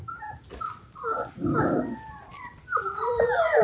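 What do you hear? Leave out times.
Young German Shorthaired Pointer puppy whining and whimpering in a string of short high cries.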